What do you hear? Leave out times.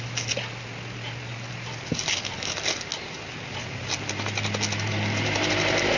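Used tea bags being torn open by hand and the wet tea leaves worked out: faint, scattered small ticks and crackles, over a steady low hum.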